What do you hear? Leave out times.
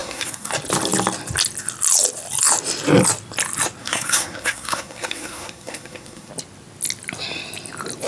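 Close-miked chewing of a mouthful of rice, dal and masala baingan.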